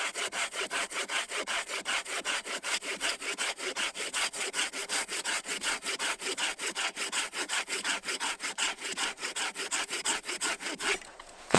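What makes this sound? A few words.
hand saw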